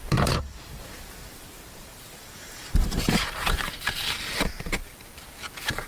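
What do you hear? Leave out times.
Hands handling an index card and lace trim on a wooden tabletop.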